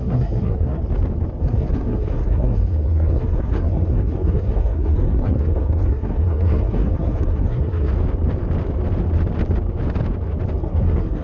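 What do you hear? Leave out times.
Wind buffeting the microphone of a camera on a cyclist descending at speed: a loud, steady, low rumble.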